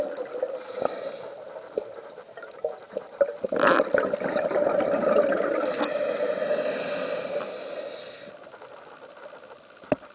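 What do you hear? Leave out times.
Scuba diver breathing through a regulator underwater.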